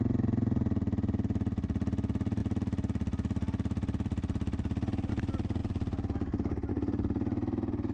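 Honda CRF motocross bike's single-cylinder four-stroke engine idling steadily with a fast, even putter.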